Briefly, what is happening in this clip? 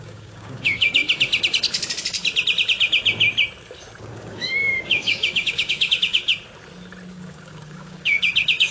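Kapas tembak bird singing.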